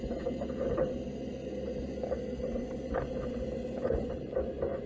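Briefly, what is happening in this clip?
Underwater sound picked up by a camera sitting inside a crab pot on the seabed.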